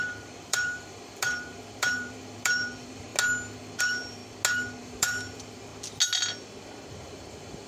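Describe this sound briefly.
Hand hammer striking red-hot steel on an anvil, forging the open end of an old wrench into fork tines.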